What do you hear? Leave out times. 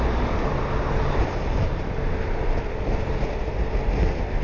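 Zontes 350E maxi-scooter at highway speed, about 80 to 90 km/h: steady wind rush on the rider's microphone over the single-cylinder engine's drone, with a steady hum running underneath.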